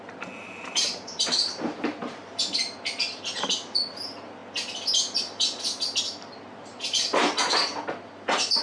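Mouse squeaks from a cat-game video played on a TV: clusters of quick, high chirpy squeaks that come and go.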